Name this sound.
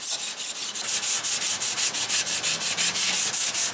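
sandpaper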